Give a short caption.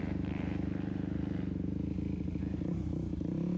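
Dirt bike engine running under the rider, revved up and down as the bike is ridden.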